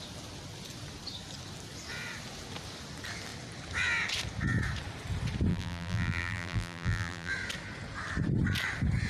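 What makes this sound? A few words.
crow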